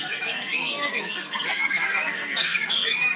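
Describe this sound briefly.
Many caged contest songbirds singing at once: a dense, unbroken chorus of overlapping whistles and trills.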